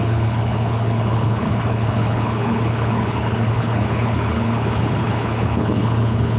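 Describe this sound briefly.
Tour boat's engine running at a steady speed, an even loud drone with a strong low hum, heard from on board while the boat cruises.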